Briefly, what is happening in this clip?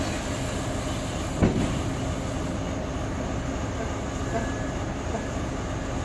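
Large diesel mining machinery, a Komatsu hydraulic mining excavator and an XCMG XDE260 mining dump truck, running steadily during loading: a dense, even engine drone with a faint steady whine.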